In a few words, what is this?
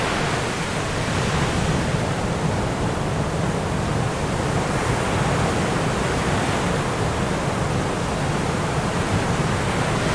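ocean waves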